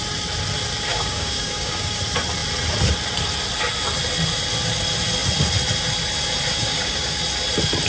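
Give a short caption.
Cordless drill spinning a flexible rotary brush rod inside a dryer vent duct, scouring out lint.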